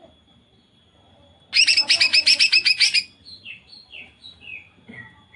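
Female greater green leafbird (cucak ijo) singing. It gives a loud burst of rapid-fire notes, about nine a second, lasting a second and a half: the 'nembak' (shooting) style keepers prize. Then it gives a string of about six short downward-sliding whistles, each a little lower than the last.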